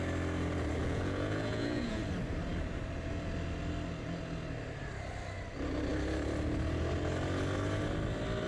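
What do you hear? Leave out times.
SYM Wolf 125 motorcycle's single-cylinder engine running through city traffic, with wind rushing over the microphone.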